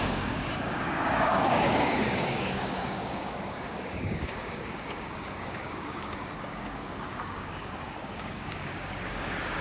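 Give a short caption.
Road traffic on a busy multi-lane road: cars pass by one after another in rising and falling swells of tyre and engine noise.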